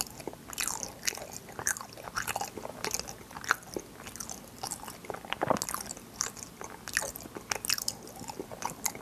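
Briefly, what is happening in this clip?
Close-miked biting and chewing of fruit yanggaeng (Korean sweet jelly), a dense, steady run of short sharp mouth clicks and smacks.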